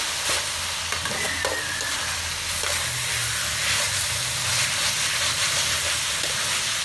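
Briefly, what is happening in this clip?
Chicken and shredded lemongrass sizzling as they fry in a metal wok.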